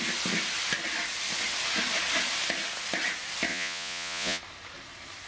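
Garlic, ginger and chili bean paste (doubanjiang) sizzling in hot oil in a large wok. A steel wok spatula scrapes and knocks against the wok every second or so as the mix is stir-fried. The sizzling drops sharply a little past four seconds in.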